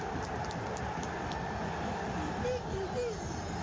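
A large football crowd in a packed supporters' stand, roaring and shouting as one steady wall of noise, with a few individual voices rising above it.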